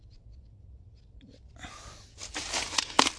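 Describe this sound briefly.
Dry leaf litter and twigs rustling and crackling.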